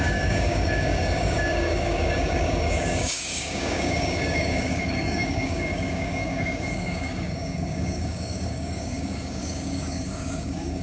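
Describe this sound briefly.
EMD SD70ACe diesel-electric locomotives approaching and passing, their diesel engines rumbling louder as they come by.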